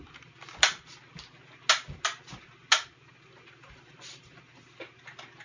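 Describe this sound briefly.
Irregular sharp clicks and knocks, about a dozen scattered through.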